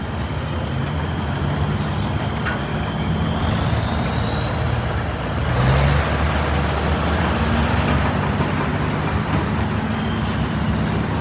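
Engines running steadily, with a thin high whine that climbs about halfway through, holds, and falls back near the end.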